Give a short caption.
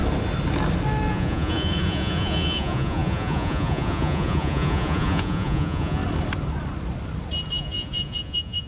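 A column of motorcycles riding past on a wet road, engines running in a steady rumble.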